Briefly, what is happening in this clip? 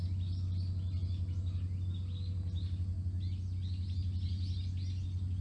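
Birds calling in series of short repeated notes.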